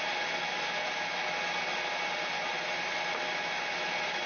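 6040 CNC router's X-axis stepper motor driving the table along its screw: a steady mechanical running noise during a one-inch calibration move.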